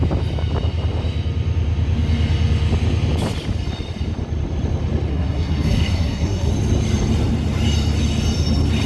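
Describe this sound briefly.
A diesel train running through a station, its engine giving a steady low drone, with high-pitched squealing tones from the wheels above it.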